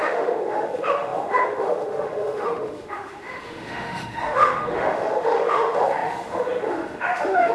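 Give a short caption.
Dogs barking over one another in shelter kennels, a continuous din with a few short lulls.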